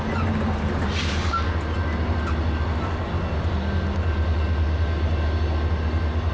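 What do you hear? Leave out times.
Freight train passing behind a diesel locomotive: a steady engine drone with the rumble of cars rolling on the rails.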